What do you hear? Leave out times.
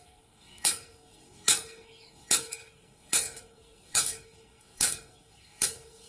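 Small sledgehammer striking steel over and over, each blow with a short metallic ring.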